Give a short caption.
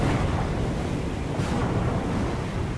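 Stormy sea: a loud, steady rush of wind and breaking waves that swells several times.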